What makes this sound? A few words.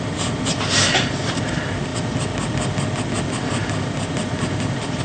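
pencil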